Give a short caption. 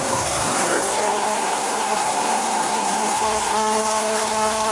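Flying boat's pusher engine and caged propeller running steadily under a rushing noise.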